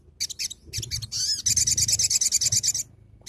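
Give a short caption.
Sunbird singing.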